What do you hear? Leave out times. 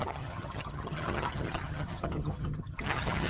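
Small boat under way on the water, with wind buffeting the microphone.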